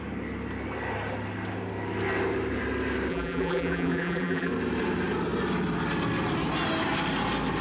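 Douglas DC-3 Dakota's two radial piston engines and propellers droning in a flypast, growing louder about two seconds in as the plane passes close overhead.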